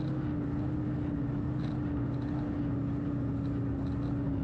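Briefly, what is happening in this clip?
Snowmobile engine running at a steady cruising speed: a constant drone with one held pitch that sags only slightly.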